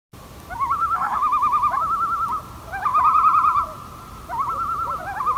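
Wild bird calls: rapidly wavering trills held around one pitch, several voices overlapping, in three phrases of one to two seconds each, starting just under a second in.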